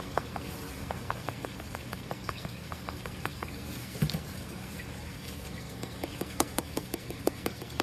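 Fingertips tapping quickly and lightly on the leather palm of a baseball glove, several taps a second, with a louder run of taps near the end. The taps change timbre between a spot with no palm adhesive behind the leather and a spot where factory palm adhesive makes a more solid thump.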